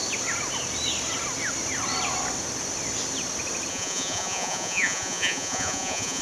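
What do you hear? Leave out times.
A steady, high insect drone.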